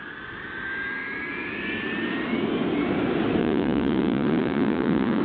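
B-52 Stratofortress's eight jet engines at takeoff power as the bomber rolls and lifts off: a rising whine over a deep jet roar that swells about two and a half seconds in and then holds loud.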